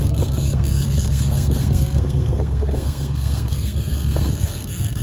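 Boat engine running with a steady low hum, with wind buffeting the microphone; the hum drops away about four seconds in.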